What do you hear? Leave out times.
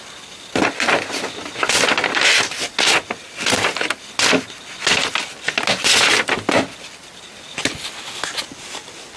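Paper being stabbed through and torn by a Lego dagger.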